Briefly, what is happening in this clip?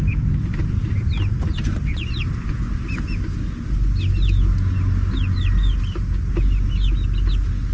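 Young pullets, about eight weeks old, clucking and peeping in many short, high calls in quick succession, over a steady low rumble.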